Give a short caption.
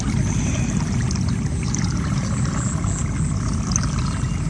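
Shallow water flowing and trickling steadily along a ditch in a field, with a steady low rumble underneath.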